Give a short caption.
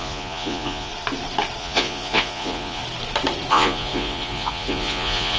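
Mutton and vegetables frying in an aluminium pressure cooker as cut onions are tipped in and stirred with a wooden spatula: a steady sizzle broken by sharp knocks and scrapes of the spatula against the pot.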